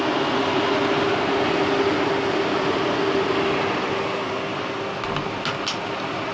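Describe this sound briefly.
MaxxAir MaxxFan Deluxe roof vent fan running on its newly wired 12 V supply.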